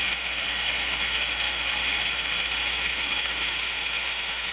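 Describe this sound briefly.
Belt grinder running steadily with a motor hum while steel is ground on the belt, smoothing the rough casting of a hatchet/hammer head. The high grinding hiss strengthens and eases as the steel is pressed and moved across the belt.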